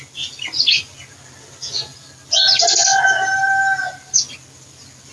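Small birds chirping in short, repeated high calls, with one louder, steady-pitched call lasting about a second and a half near the middle.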